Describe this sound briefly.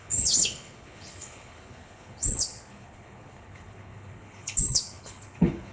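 Squirrel monkeys (titi monkeys) giving many short, high-pitched chirps, scattered and sometimes in quick pairs, with a few sharp knocks mixed in. A faint steady high tone sits underneath.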